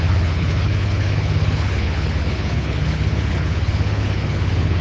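A river sightseeing boat's engine running steadily under way: a low hum with a fast, even pulse over a steady hiss.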